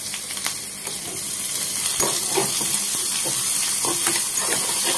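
Chopped onion, curry leaves and green chilli sizzling in hot oil with mustard seeds in a small metal saucepan. From about two seconds in, a steel spoon scrapes the pan in short strokes as it stirs.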